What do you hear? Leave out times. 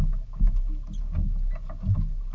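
Small fishing boat on the water.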